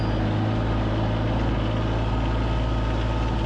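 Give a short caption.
Kioti CX2510 compact tractor's diesel engine running at a steady speed.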